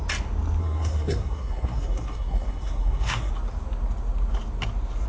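A few scattered light clicks and taps as a screwdriver and gloved hands work on a laptop's plastic chassis and motherboard, over a low steady hum.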